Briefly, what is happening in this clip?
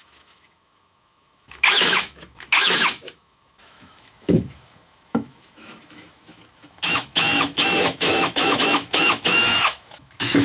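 Cordless drill-driver driving screws into pine boards: loud short bursts in pairs.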